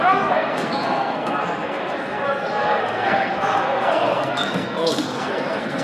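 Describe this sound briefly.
Dodgeballs smacking against the floor, walls and players at irregular intervals.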